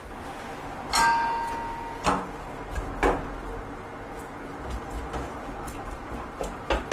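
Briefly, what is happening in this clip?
Chopsticks clinking and knocking against a stainless steel mixing bowl while tossing salted eggplant with herbs.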